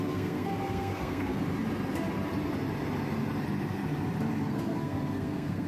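Rice combine harvester running steadily: a loud, even machine drone that does not let up.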